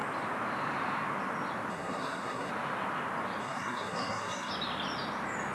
Love Ln, Penryn, UK - Raven and early morning sounds in the Graveyard in Love Lane
A recording made across the valley from the main road into Falmouth from Penryn, so hence road noise in the background but recorded in a graveyard that led down to the estuary. There are the sounds of some captive geese and hens along with Wrens, Robins Rooks and rather nicely a Raven, who came and sat in a tree just to the left and above my microphones. Sony M10 with two Sennheiser ME62 Omni mics with an Olsen Wing.